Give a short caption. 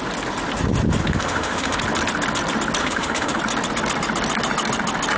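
Antique Willcox & Gibbs chain stitch sewing machine running and stitching fabric, a rapid, even mechanical ticking.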